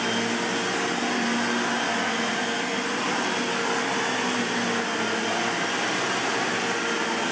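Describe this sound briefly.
Bissell Lift-Off Revolution Pet upright bagless vacuum cleaner running on carpet, its motor and brush roll making a steady, unbroken whir with a constant hum. The brush roll turns on newly fitted bearings.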